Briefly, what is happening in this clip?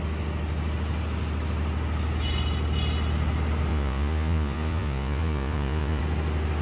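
Steady low drone of an idling engine.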